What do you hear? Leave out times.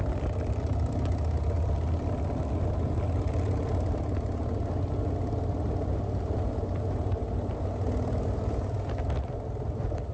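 Motorcycle running steadily at highway cruising speed, heard from the bike itself: a constant low engine rumble under wind and road noise.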